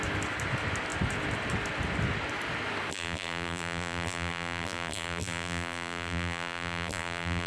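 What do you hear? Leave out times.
Sharp little clicks and taps of a small screwdriver and parts being handled on an opened smartphone's frame and board.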